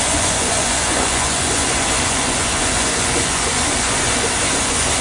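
Narrow-gauge steam locomotive standing in steam, giving a steady hiss.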